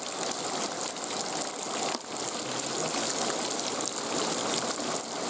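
Heavy rain falling on wet ground and splashing into puddles, with rainwater running over the surface: a steady, dense hiss that dips briefly about two seconds in.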